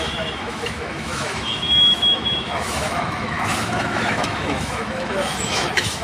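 Street traffic rumbling steadily, with people talking in the background; a thin high tone sounds for about a second, about two seconds in.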